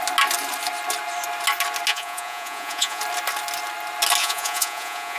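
People eating up close: wet, squishy chewing and mouth smacks, with short sharp clicks about once a second over a faint steady hum.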